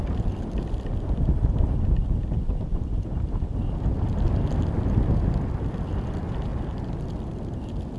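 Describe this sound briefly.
Wind buffeting the microphone of a camera riding in a high-altitude balloon's payload train.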